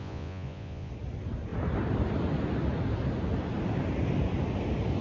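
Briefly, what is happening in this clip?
Ocean waves breaking on a beach.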